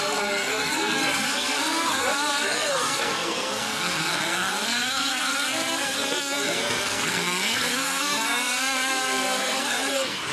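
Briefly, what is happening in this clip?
A pack of 1/5-scale RC off-road race trucks, their small two-stroke gas engines revving up and down as they race. Many overlapping engine pitches keep rising and falling without a break.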